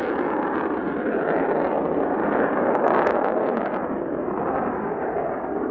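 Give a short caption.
Mitsubishi F-2 fighter's single F110 turbofan jet engine on a low approach: first a moderate rumble with a falling whine.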